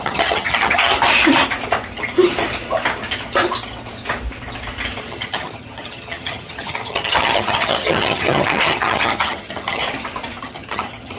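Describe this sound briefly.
Bathtub water splashing and sloshing as a mink swims, in several surges, with hollow plastic eggs clicking and knocking against each other and the tub.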